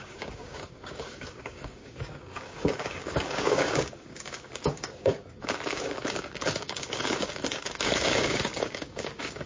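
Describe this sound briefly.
Packaging of a boxed pancake mix being torn open and crinkled by hand, in quiet, irregular rustles and crackles with scattered sharp clicks.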